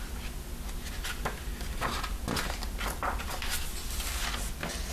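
Pages of a large picture book being handled and turned: a series of short paper rustles and crinkles over a low steady hum.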